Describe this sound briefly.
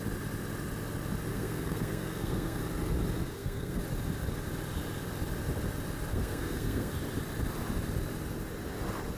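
Motorcycle engine running at road speed under the steady rush of wind and road noise, heard from the rider's seat.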